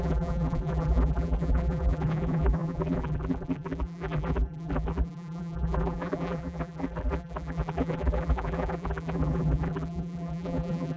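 Motorboat engine running steadily at speed across the water, with wind buffeting the microphone in crackly gusts.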